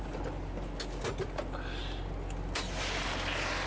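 Semi truck's diesel engine idling steadily, heard from inside the cab, with a few sharp clicks in the middle and a rising hiss of noise from about three seconds in.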